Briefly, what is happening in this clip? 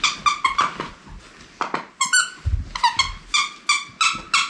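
Squeaky dog toy squeaking over and over in quick runs of short, high-pitched squeaks, with short pauses between runs, as a beagle puppy plays with it.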